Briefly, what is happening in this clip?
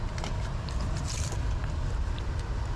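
Steady low outdoor background rumble with a few faint clicks and rustles from hand tools and wires being handled.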